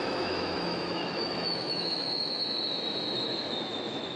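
GO Transit bilevel passenger coaches rolling past, coming in to the station, with a steady rumble of wheels on rail. Over it runs a high, sustained wheel squeal that slowly falls in pitch.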